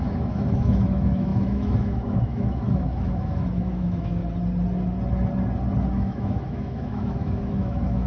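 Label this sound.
tracked vehicle engine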